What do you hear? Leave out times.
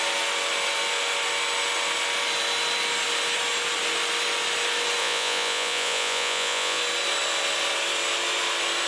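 Bissell CrossWave Advanced wet-dry hard-floor cleaner running steadily, its suction motor and spinning brush roll giving an even whine over a hiss. It is wet-vacuuming a spill of apple sauce, sugar and confetti from the floor.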